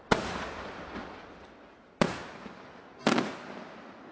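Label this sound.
fireworks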